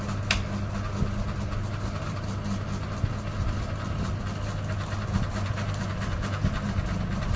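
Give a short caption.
Three-blade ceiling fan running at speed.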